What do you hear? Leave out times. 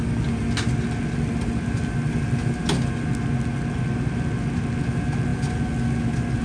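Tractor engine running steadily while it drives a Meyer forage wagon unloading chopped triticale silage out the back.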